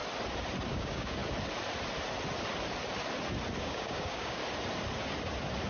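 Rushing river water over shallow rapids, a steady hiss, with wind buffeting the microphone in uneven low gusts.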